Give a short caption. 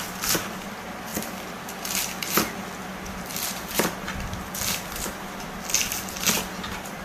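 Kitchen knife chopping cabbage on a plastic cutting board.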